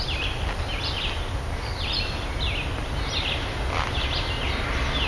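Songbirds giving repeated short, high chirps, several every second or two, over a low steady rumble.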